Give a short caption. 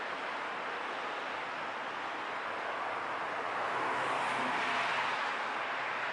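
Cars passing on a wet road: a continuous hiss of tyres on wet asphalt with engine noise, swelling louder as one car passes close late on.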